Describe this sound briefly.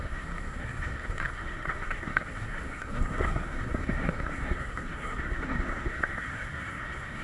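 Mountain bike rolling along a dirt trail: low rumble with frequent small bumps and rattles from the ground, under a steady high-pitched buzz.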